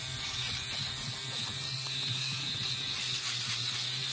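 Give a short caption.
Battery-powered handheld fabric shaver (lint remover) running with a steady motor hum while it is rubbed over cloth car-seat upholstery, shaving off fabric pills.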